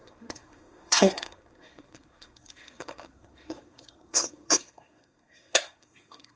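River snails being sucked out of their shells: short, sharp slurps with quieter chewing and small clicks between. The loudest slurp comes about a second in, and two more come close together about four seconds in.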